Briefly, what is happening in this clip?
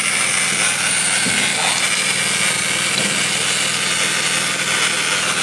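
Jurgens XT 140 Dewhot 6-litre geyser running with water flowing through its hoses, a steady low hum throughout.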